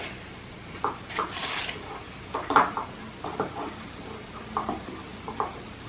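Spoons scraping and tapping in small cups, with wax paper rustling: a handful of faint, scattered clicks and scrapes.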